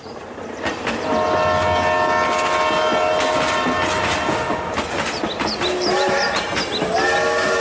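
Toy train sound: a horn blows for about three seconds, then sounds twice more in shorter blasts near the end, over a steady clickety-clack of wheels on track.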